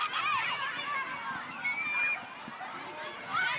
Soundscapes > Urban
A public sports field at lunchtime adjacent a school on an overcast and rainy spring day.
playground, screaming, yelling, children, kids, playing, shouting, ambience, oval